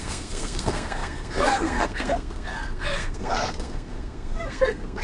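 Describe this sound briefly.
Nylon tent fabric rustling with a girl's whimpering, crying voice rising and falling over it.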